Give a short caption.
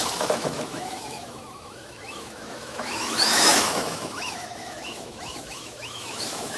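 Traxxas Rally Fiesta electric RC car driving over grass and dry leaves: motor whine and tyres rustling through the leaves.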